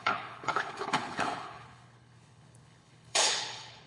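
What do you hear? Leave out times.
Tools and small hard parts being handled during the fender fitting: a quick run of clicks and clacks.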